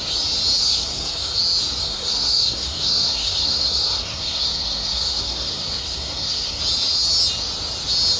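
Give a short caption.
A late-summer chorus of many cicadas singing together: a dense, high-pitched buzz that swells and fades in overlapping pulses without a break.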